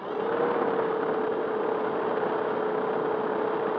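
Model P-51D Mustang's motor and propeller running slowly at low throttle on the ground: a steady tone over a rushing hiss that picks up and rises slightly about half a second in. A small click near the end.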